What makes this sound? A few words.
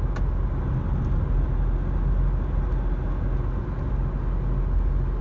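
car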